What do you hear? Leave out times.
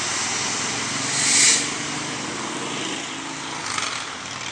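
Road traffic of motorcycles, pickups and a truck towing a trailer, engines running as they pull out and pass. The noise is steady.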